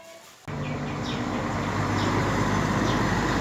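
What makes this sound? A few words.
engine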